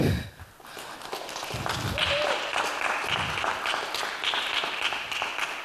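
Audience applause at the end of a talk: many hands clapping, building about a second in and then slowly fading. A short low thump comes right at the start.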